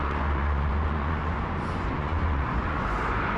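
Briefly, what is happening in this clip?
Street traffic going by close at hand: cars pass one after another, their tyre noise swelling and fading several times over a steady low rumble.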